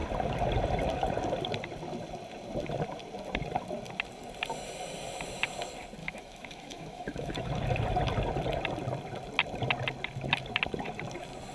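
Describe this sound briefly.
Scuba diver breathing through a regulator underwater, the steady cycle of open-circuit scuba.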